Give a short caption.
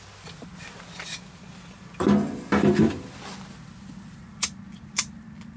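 Split firewood knocking and clattering against the metal of a wood-burning tent stove as pieces are fed in through its round door.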